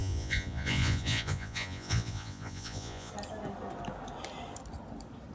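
Scattered light clicks and taps of handling, mostly in the first two seconds, as a small die-cast toy car is swapped and handled close to the microphone.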